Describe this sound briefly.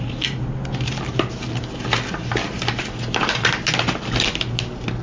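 Plastic packaging pouch crinkling as it is handled and opened by hand, in irregular faint crackles.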